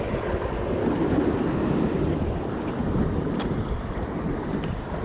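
Ocean swell surging and washing over a rock ledge, with wind buffeting the microphone; a couple of faint clicks about three and a half and four and a half seconds in.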